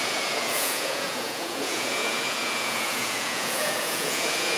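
The Victoria half of a twin tandem compound horizontal steam mill engine running steadily: an even mechanical running noise and hiss, with a faint thin whine that rises and falls about every two seconds.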